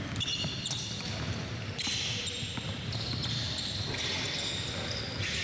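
A basketball bouncing on a gym court during play, with short high squeaks at several moments.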